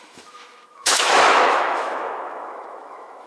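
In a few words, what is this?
gunshot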